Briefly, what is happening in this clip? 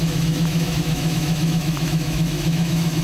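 1967 Camaro's rebuilt 350 small-block V8 idling steadily through stainless headers and dual exhaust.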